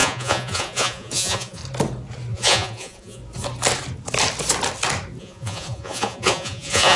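Deck of tarot cards being shuffled by hand, an uneven run of soft card flicks and rustles, with one sharper snap near the end.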